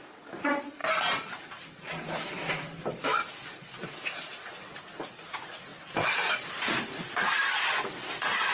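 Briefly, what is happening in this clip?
A metal bench scraper chopping through dough and knocking and scraping on the work table.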